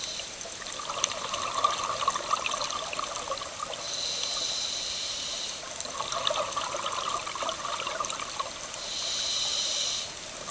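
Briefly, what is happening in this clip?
Scuba diver breathing through a regulator underwater.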